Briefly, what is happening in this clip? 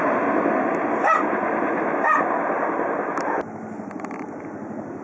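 Boeing CH-47 Chinook tandem-rotor helicopters.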